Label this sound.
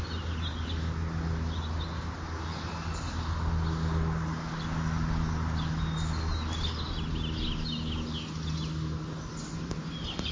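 car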